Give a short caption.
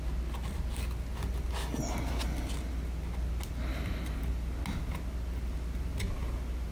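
A few sharp metal clicks and faint scraping as a steel hook pick pries at a ground-down rivet head in a Spyderco Manix2 Lightweight's handle, working it loose.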